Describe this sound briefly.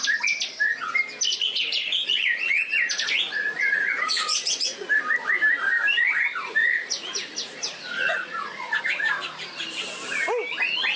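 Several caged white-rumped shamas singing at once: loud, overlapping runs of varied whistles, rapid chatter and gliding notes, with no pause.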